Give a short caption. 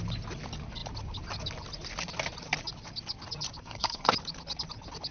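Thin bamboo sticks clicking and tapping against each other as a plastic binding strip is threaded through them, with a scatter of light, irregular clicks.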